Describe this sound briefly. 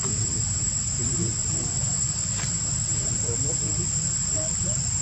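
Continuous insect chorus in tropical forest: a steady, unbroken high-pitched drone, over a low rumble.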